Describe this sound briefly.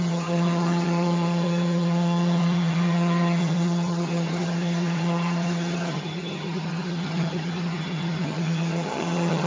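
Electric orbital sander with a dust-extraction vacuum hose running steadily as it sands the dark lacquer finish off a cabinet door's edges down to bare wood, a steady hum that dips briefly a few times as the pad is pressed into the wood.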